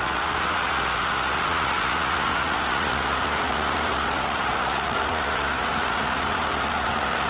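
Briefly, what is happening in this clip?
Citabria tow plane's piston engine and propeller running steadily at high power during an aerotow climb, heard from inside the cabin.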